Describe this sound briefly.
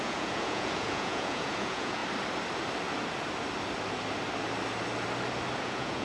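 Steady rush of a waterfall pouring down onto a bed of rocks.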